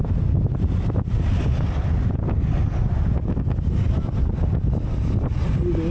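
Wind buffeting the microphone of a moving motorcycle, a loud, steady rush.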